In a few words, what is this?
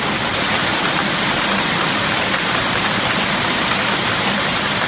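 rain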